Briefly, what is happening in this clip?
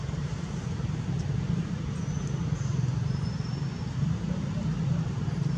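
Steady low background rumble, with a few faint, short high-pitched chirps over it.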